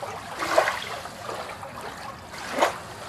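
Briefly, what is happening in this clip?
Water lapping against a pier.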